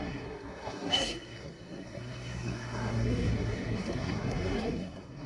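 Highway traffic passing, with wind on the microphone. There is a short high tone about a second in, and a vehicle's engine drone swells and fades in the middle.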